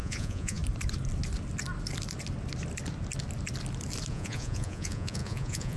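A cat licking paste from a hand-held squeeze-tube treat: quick, irregular wet licking clicks, several a second, over a low steady rumble.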